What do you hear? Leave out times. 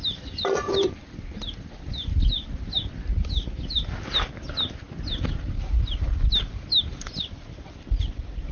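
Chickens.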